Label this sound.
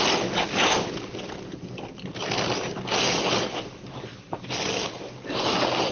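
plastic bag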